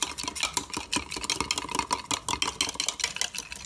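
A metal spoon stirs oil-and-lemon dressing briskly in a small glass measuring cup. The spoon clinks and scrapes against the glass in a quick, irregular run of clicks.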